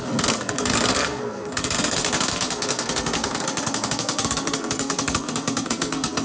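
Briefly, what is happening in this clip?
Yamaha Tri-Z 250 two-stroke single-cylinder engine running on choke just after being kick-started cold. It idles unevenly.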